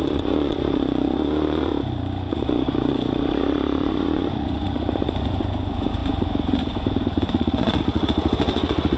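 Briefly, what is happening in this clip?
Dirt bike engine running under way, its pitch stepping up and down several times with throttle and gear changes, with clatter from the bike over rough ground.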